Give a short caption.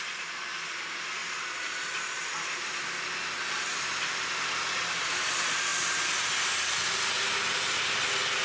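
Versatile 315 tractor pulling a Kverneland Qualidisc disc cultivator and Cambridge roller through a field: a loud, steady hissing clatter of discs, roller and machinery.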